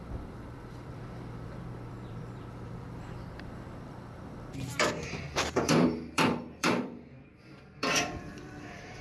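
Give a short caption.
Low room tone.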